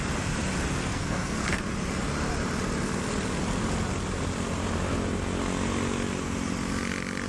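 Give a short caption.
Honda Click 125i scooter riding in city traffic: steady wind rush on the camera microphone over the hum of the scooter's engine and the surrounding traffic.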